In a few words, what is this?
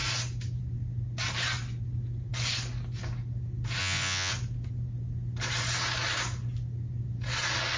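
knife cutting paper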